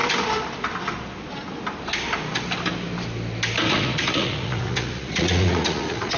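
Electric walk-behind pallet stacker being driven: its drive motor sets up a steady hum about two and a half seconds in. Sharp clicks come throughout, and a louder knock about five and a half seconds in as the forks are run in under the pallet.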